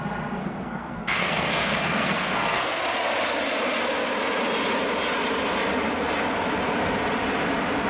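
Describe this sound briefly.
Jet airliner engines at take-off power. First a British Airways Airbus A320-family jet climbing away.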